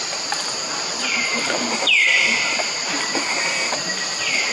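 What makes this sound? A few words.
animal call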